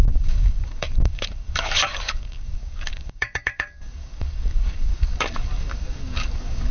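Metal spoon stirring and scraping boiled potato chunks in a copper pot, with a quick run of ringing metallic clinks about halfway through, then knocks as the potatoes are tipped onto a ceramic platter. A steady low rumble runs underneath.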